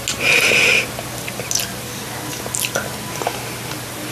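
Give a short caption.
Mouth sounds of someone sucking on a hard lollipop: several sharp wet smacks and clicks of the lips and tongue.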